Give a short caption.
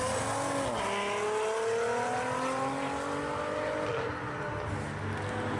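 Car engines accelerating hard, revs climbing and dropping back through several gear changes. A quieter gap follows.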